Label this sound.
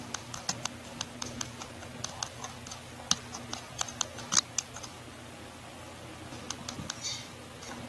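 clicks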